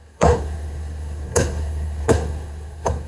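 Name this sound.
touchscreen tap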